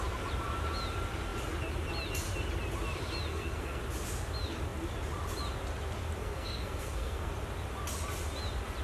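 A bird repeating a short, high chirp about once a second, with a few fainter calls from other birds, over a steady low rumble.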